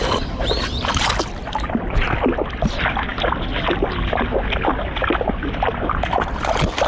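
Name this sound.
stream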